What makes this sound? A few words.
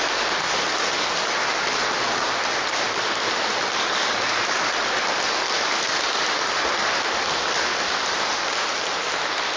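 applause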